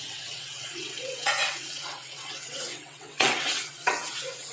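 Wooden spatula scraping and knocking against a nonstick kadai as chicken pieces are stirred into yogurt, over a steady sizzle of the chicken frying in a little mustard oil on a high flame. A few louder knocks come in the second half.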